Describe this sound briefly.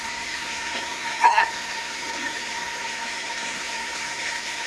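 Steady rushing noise.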